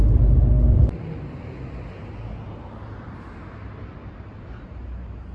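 Low rumble of a city bus's engine and road noise heard from inside the cabin, cut off sharply about half a second in. It gives way to a quieter, steady outdoor hiss of street background noise.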